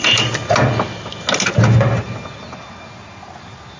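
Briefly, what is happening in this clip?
Scattered metal clinks and light knocks of a socket and extension being handled and set onto the bracket bolts.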